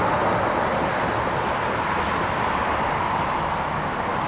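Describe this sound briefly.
Tram running on its rails as it pulls past and away.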